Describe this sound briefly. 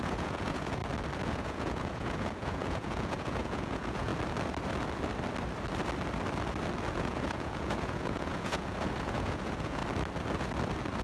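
Refrigeration compressors of commercial glass-door beverage coolers running: a steady, loud rushing hum with no distinct tone.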